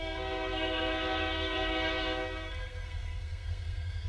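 Freight locomotive air horn sounding one long blast of several notes at once, lasting about two and a half seconds, over a steady low rumble. It is sounded for the grade crossing the train is approaching.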